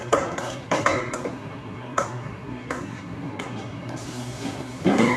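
Stainless-steel kitchen utensils (bowls, spoon and pans) clinking and knocking. There are several separate metallic clinks that ring briefly and a louder clatter about five seconds in, over a steady low hum.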